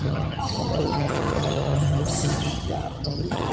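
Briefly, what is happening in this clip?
A squash rally.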